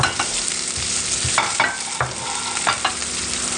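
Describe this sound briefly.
Chopped onion sizzling in hot olive oil in a nonstick frying pan, stirred with a wooden spatula that clicks and scrapes irregularly against the pan.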